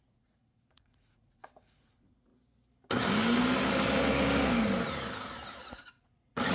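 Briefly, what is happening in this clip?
Ninja countertop blender puréeing yams.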